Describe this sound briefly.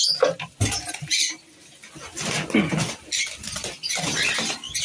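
Lovebirds in a wire cage giving quick high-pitched chirps and squeaks, with wings fluttering as one flaps about the cage.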